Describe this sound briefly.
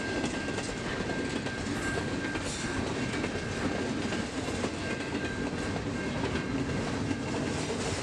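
Double-stack container cars of a CN intermodal freight train rolling past at speed: a steady loud rumble with wheel clatter, and a thin steady high ring over it.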